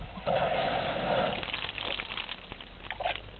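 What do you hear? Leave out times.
African elephant bull drinking: water sloshes and splashes as its trunk draws from the pool.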